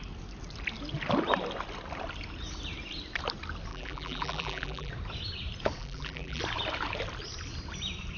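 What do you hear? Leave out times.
Canoe paddle strokes splashing and dripping in the river, with a few sharp splashes.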